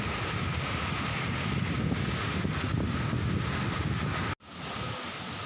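Steady rush of water from a rocky mountain stream and waterfall, with wind rumbling on the microphone. The sound cuts out for an instant about three-quarters of the way through, then the waterfall's hiss carries on with less rumble.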